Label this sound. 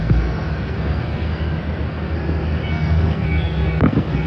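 train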